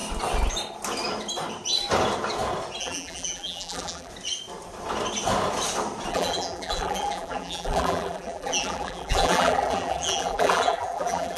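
Caged brown canaries giving scattered short chirps, with light scrapes and two louder knocks in the wire cage about nine and ten and a half seconds in.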